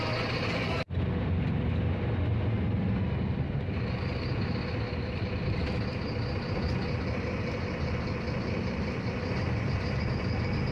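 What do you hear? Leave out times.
BharatBenz 1624 bus engine and road noise heard from inside the front cabin while driving, a steady running hum with a held tone.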